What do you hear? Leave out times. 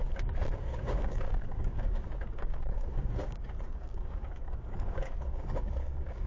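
Suzuki jeep driving over a rough off-road track, heard from inside the cab: a steady heavy low rumble from the vehicle, with frequent rattles and knocks from the body and loose parts as it goes over bumps.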